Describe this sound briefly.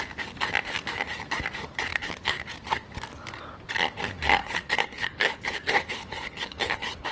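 Rapid, irregular scraping and rubbing of a hand tool against a PVC pipe cap, working the edge of a freshly drilled hole.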